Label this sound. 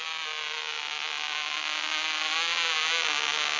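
model airplane engine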